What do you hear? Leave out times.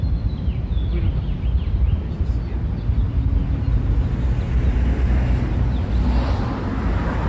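Small birds chirping over a steady low outdoor rumble.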